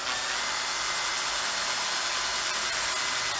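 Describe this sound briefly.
Cordless drill with a 2.5 mm bit running at speed, a steady motor whine, as it drills a pilot hole into plastic.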